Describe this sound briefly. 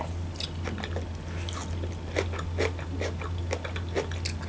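A person chewing a large mouthful of sushi roll close to the microphone: irregular wet mouth clicks and smacks of chewing.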